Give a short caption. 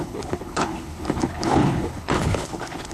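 Handling noise on the camera.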